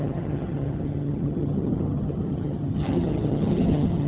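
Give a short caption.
Ocean surf breaking on a sandy beach, a steady wash of noise with wind buffeting the microphone.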